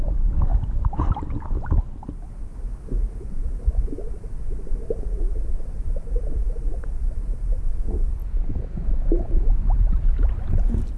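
Lake water sloshing and gurgling around a half-submerged action camera, with a heavy muffled rumble and small clicking bubbles. Louder splashing near the end as the swimmer paddles close by.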